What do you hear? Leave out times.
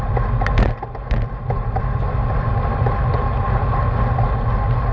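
Wind buffeting a bike-mounted action camera and road rumble while riding at race speed in a pack of cyclists, with a steady hum running through it. A few sharp clicks break through.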